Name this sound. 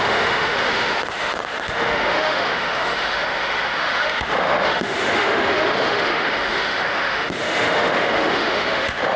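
fireworks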